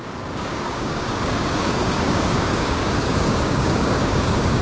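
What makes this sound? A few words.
ocean surf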